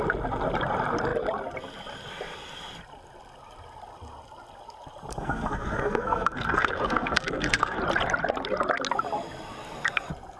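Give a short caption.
Scuba regulator exhaust bubbles heard underwater.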